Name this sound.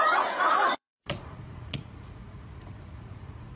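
laughter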